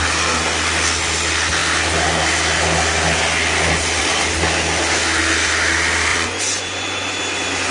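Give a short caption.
Pressure washer running: a steady motor-and-pump hum under the loud hiss of the water jet blasting grime off an engine.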